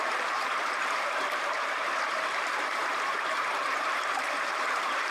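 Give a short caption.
Small stream running, a steady rush of flowing water.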